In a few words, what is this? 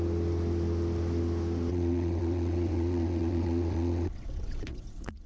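outboard motor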